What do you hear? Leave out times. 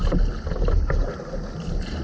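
Water sloshing and splashing around a sea kayak's hull as it is paddled, with irregular louder splashes.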